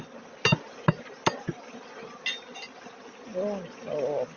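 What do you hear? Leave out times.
Honeybees buzzing around an opened log hive.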